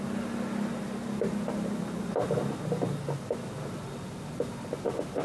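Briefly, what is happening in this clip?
Screwdriver clicking and tapping irregularly against the screw terminals of a plastic relay socket as the screws are turned, over a faint low hum.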